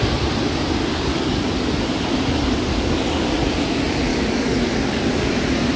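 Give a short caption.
Rushing water in a gorge: a steady, unbroken hiss.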